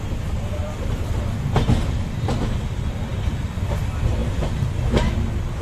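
Coaches of a moving express train running on the rails: a steady low rumble with a handful of irregular sharp clicks as the wheels pass over rail joints and trackwork.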